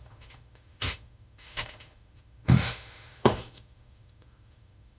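Four short knocks and clicks of tools being handled on a workbench as a soldering iron is picked up, the loudest a knock a little under three seconds in followed by a sharp click; then only faint room tone.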